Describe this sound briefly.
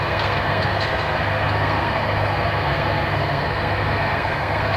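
Steady rolling noise of wheels on rail heard inside a Corail passenger coach running at speed, with a low hum underneath.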